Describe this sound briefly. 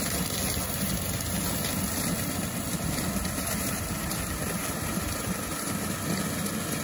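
New Holland 8160 tractor's six-cylinder diesel engine running steadily under load, pulling a PTO-driven Ford batwing rotary mower that is chopping corn stalks. The steady engine drone is the loudest sound, with the mower adding a noisy rush.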